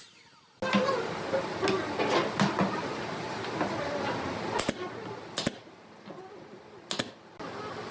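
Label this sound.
nail gun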